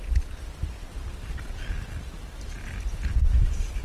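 Low rumbling and thumps on a helmet-mounted camera's microphone as the climber moves on the rock, loudest about three and a half seconds in, with faint soft breath-like sounds in between.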